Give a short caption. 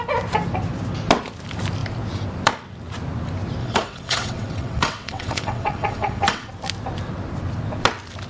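Small forest axe chopping into a black walnut stump.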